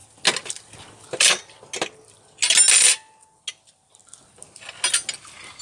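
Metal cutlery clinking and scraping on plates during a meal, in short clatters with the loudest about one and a half seconds in and a longer burst around three seconds in.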